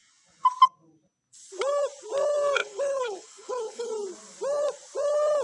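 Recorded pigeon cooing played from an animal-sounds app: a run of short, arched coos, about two a second, over a faint recording hiss, starting about a second in. Shortly before it, a quick, loud double chirp.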